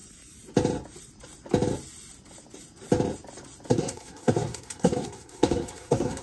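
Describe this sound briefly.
Metallbaukasten-built toy hammer driven by a Märklin 4135 toy steam engine, striking over and over with a short ringing metal clang.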